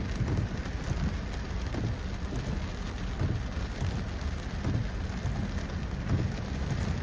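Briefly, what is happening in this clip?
Torrential tropical rain pouring down steadily.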